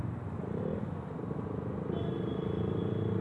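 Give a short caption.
Motorcycle engine running steadily with road noise while riding in city traffic.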